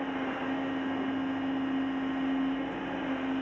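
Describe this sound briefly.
Backhoe engine running steadily as the machine digs, with a constant low hum and a whining motor tone.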